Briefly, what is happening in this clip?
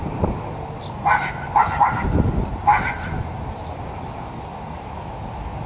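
Cairn terrier barking: four short, sharp barks in quick succession.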